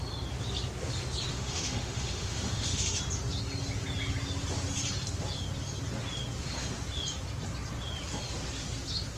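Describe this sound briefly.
A flock of small birds calling from the trees: many short, high chirps overlapping steadily, over a low steady hum.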